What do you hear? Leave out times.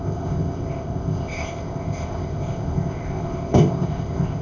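Mouth sounds of a man eating and drinking: soft smacks and rubbing noises while he chews boiled egg and sips from a mug, over a steady low hum.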